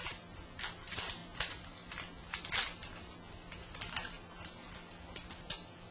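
Foil trading-card pack wrapper being torn open and crumpled by hand: irregular sharp crinkling crackles, loudest about two and a half seconds in, with a faint steady hum underneath.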